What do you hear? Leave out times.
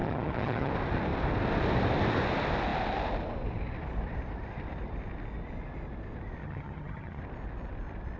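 Airflow rushing over an action camera's microphone in paraglider flight.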